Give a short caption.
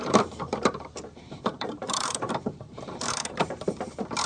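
Hand socket ratchet tightening a mower blade bolt on a mower deck spindle, its pawl clicking in short, irregular runs of strokes with brief pauses between them.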